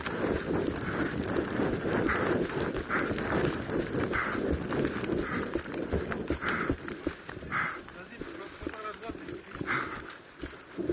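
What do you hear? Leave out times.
Footsteps over grass in a steady rhythm.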